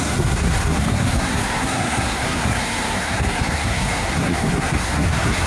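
Sea waves breaking and washing up a pebble beach, with strong wind buffeting the microphone as a loud, uneven low rumble under the hiss of the surf.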